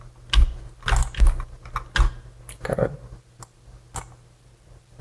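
Computer keyboard and mouse clicks: about ten short, separate clicks at an uneven pace, several in quick succession a second or so in, over a faint steady low hum.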